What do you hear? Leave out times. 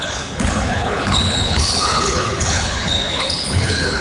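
Basketball game in a gym: a ball bouncing on the hardwood and players' voices, echoing in the large hall.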